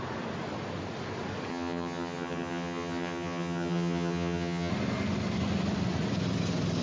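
Motor cruiser's engine running as the boat comes close, a low steady hum that grows louder from about two seconds in.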